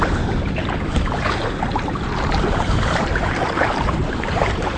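Wind buffeting the microphone in a steady low rumble, over a continual scatter of small water splashes and sloshing at the shoreline.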